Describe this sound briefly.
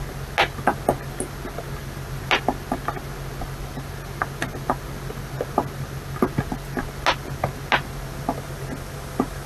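Silicone bubbles of a pop-it fidget toy being pressed in with the fingertips, giving irregular soft pops, a few of them much louder than the rest.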